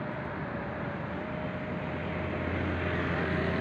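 Steady rushing roar of Indus floodwater pouring through the Sukkur Barrage, with a deep rumble under it and a faint steady whine above.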